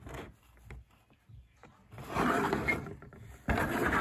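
Plastic model-kit sprue being handled and pushed across a sheet of cardboard: a few light taps, then two stretches of scraping rustle, one about two seconds in lasting about a second and a louder one near the end.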